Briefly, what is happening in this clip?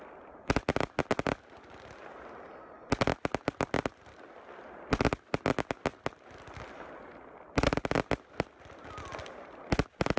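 Aerial fireworks bursting overhead.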